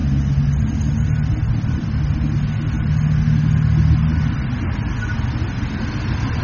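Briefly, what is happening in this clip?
A low, steady rumble with a deep hum riding on it.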